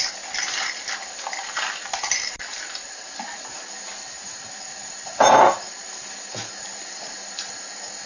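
Wet, washed peas poured into a pot of hot water, then a silicone spatula stirring in the pot, with small splashes and clinks. One loud knock against the pot about five and a half seconds in.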